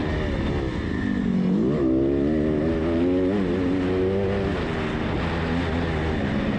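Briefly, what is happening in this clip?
Motocross bike engine heard close from the bike itself, revving up and dropping back over and over as the rider opens and closes the throttle and shifts around the track.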